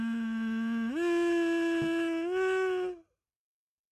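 A kazoo played with three held notes, each higher than the last, stopping about three seconds in.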